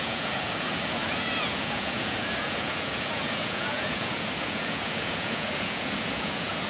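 Steady rush of a waterfall pouring over rock ledges into shallow water, with faint voices of people in the water.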